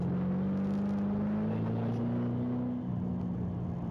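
Car engine pulling hard, heard from the car itself, its pitch climbing slowly, then dropping about three seconds in as the driver shifts up or lifts off, and running steady after that.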